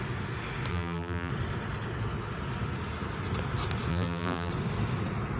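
Steady road and engine noise inside a moving car's cabin, mostly a low rumble.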